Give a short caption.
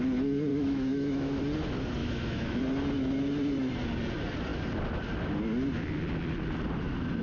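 Two-stroke dirt bike engine at race pace, heard from on the bike, its pitch climbing and dropping again and again as the rider accelerates, shifts and rolls off through the course.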